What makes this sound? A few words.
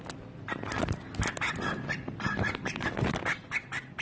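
bird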